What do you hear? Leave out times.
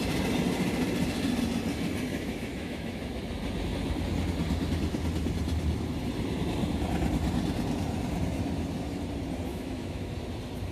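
Union Pacific manifest freight train rolling steadily past: a continuous rumble of boxcars, autoracks and tank cars, with wheels clacking over the rails.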